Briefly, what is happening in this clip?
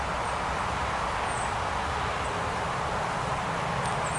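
Small woodland stream running steadily over shallow gravel riffles, with faint high bird chirps scattered throughout and a low rumble underneath.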